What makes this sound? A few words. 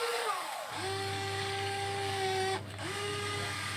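toy excavator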